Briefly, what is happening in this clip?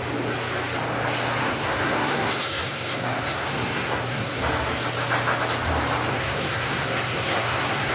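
Hose-type pet blow dryer running continuously, a loud, steady rush of air with a low motor hum, blowing through a curly dog's coat to dry it.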